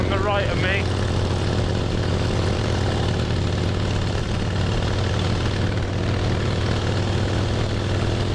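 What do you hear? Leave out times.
Harley-Davidson Heritage Softail's V-twin engine running steadily at highway cruising speed, heard from a camera mounted on the bike with wind rushing past.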